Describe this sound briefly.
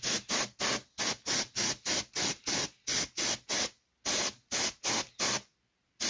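Harder & Steenbeck Infinity CR Plus airbrush spraying paint close to the microphone.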